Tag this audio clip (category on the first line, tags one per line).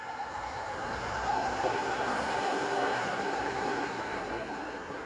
Soundscapes > Urban
Drive-by
field-recording
Tram